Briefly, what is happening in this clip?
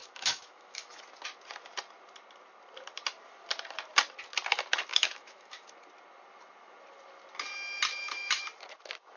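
Irregular clicks, taps and rattles of a small ratchet working 10 mm bolts up inside a car's front wheel arch, mixed with crackles of the plastic arch liner being handled.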